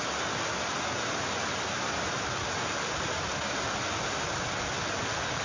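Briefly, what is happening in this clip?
A steady, even rushing hiss with no breaks or separate sounds in it.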